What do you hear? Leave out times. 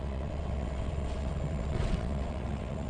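MAN Lion's City G articulated bus's six-cylinder diesel and drivetrain heard from inside the moving bus, with a thin high whine that rises and falls with the engine.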